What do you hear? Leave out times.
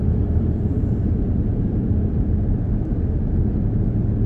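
Steady engine and road noise of a vehicle cruising on a paved road, heard from inside the cabin as a constant low rumble.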